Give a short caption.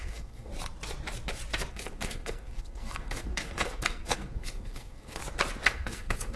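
A deck of tarot cards being shuffled by hand: a quick, continuous run of soft papery card flicks and slaps, thinning briefly a couple of times.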